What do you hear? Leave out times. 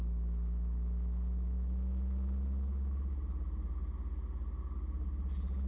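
Loud, steady engine drone.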